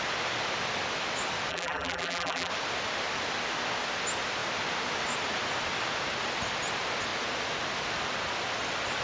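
Steady outdoor background hiss in an open field, with a few faint, short, high chirps scattered through it.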